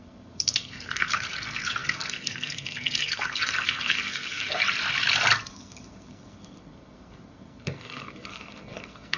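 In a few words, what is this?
pouring water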